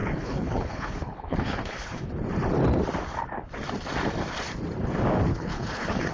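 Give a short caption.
Wind rushing over a phone's microphone while skiing downhill, buffeting in uneven surges.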